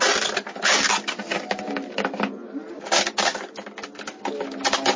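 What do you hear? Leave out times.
Rapid, irregular clicking, tapping and rustling of cardboard packing being handled and fitted around a large aluminium steamer pot.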